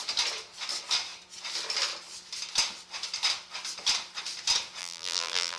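Sewer inspection camera and its push cable being fed through a drain line: irregular clicking, rattling and scraping, several times a second, over a faint steady hum.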